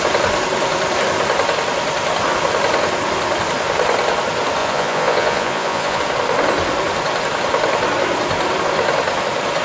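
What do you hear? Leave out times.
Steady machine-shop running noise: an even hiss with a faint hum.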